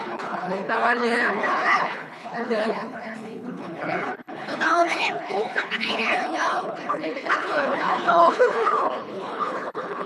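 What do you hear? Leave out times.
Several people talking over one another: conversational chatter with no single clear voice.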